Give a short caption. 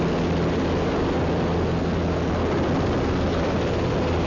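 Coastguard search-and-rescue helicopter hovering close overhead during a winch transfer.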